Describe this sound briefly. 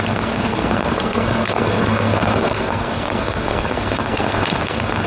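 Steady rain falling on a tent roof.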